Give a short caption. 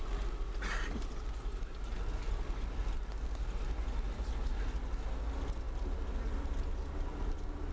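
Minibus engine and tyre rumble heard from inside the cab while driving on an unpaved dirt road, a steady heavy low rumble.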